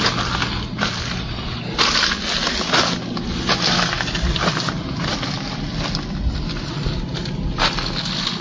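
Plastic vapor-barrier sheeting crinkling and crunching in irregular bursts as someone moves over it, with a low steady hum underneath.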